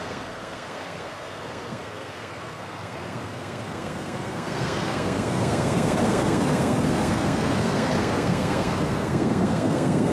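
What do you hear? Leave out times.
Steady rushing noise of sea surf and wind.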